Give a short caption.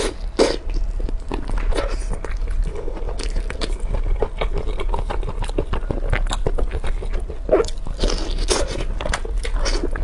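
Biting into and chewing sesame-coated chicken wings, with scattered sharp bites throughout and the wings being pulled apart by hand.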